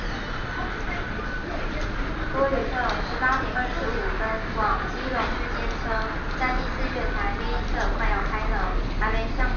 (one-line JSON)
{"title": "Taipei, Taiwan - Return home", "date": "2014-01-30 18:34:00", "description": "Traditional New Year, A lot of people ready to go home, Taipei Main Station, MRT station entrances, Messages broadcast station, Zoom H4n+ Soundman OKM II", "latitude": "25.05", "longitude": "121.52", "altitude": "29", "timezone": "Asia/Taipei"}